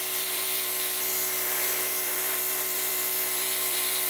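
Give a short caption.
Airbrush spraying paint, driven by a small compressor: a steady motor hum under a hiss of air.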